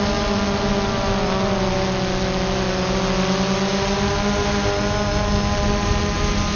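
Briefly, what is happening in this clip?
Small electric motor and propellers of an FPV drone whining, picked up by its onboard camera, the pitch dipping and rising with the throttle.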